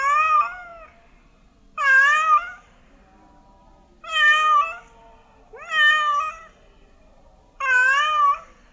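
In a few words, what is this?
cat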